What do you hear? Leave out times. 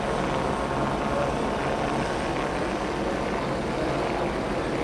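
Loud, steady engine drone with a constant low hum underneath.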